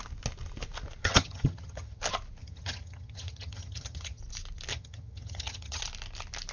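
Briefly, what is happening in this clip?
Foil baseball-card packs being torn open, their wrappers crinkling and crackling.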